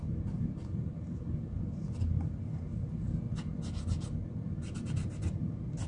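Fingertip rubbing back and forth across a small watercolor-paper card, faint scratchy strokes coming in quick runs, mostly in the second half, over soft handling noise.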